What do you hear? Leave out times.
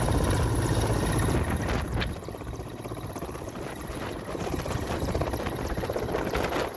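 Mil Mi-17 helicopter running at full rotor speed on the ground, heavy rotor noise under a steady high turbine whine from its twin turboshaft engines.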